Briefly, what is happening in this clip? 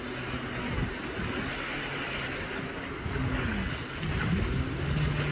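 Jet ski engine running at speed out on the water, its pitch rising and falling several times as the rider works the throttle, over wind on the microphone and lapping water.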